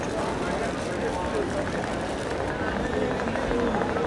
Recorded on a bench next to the escelator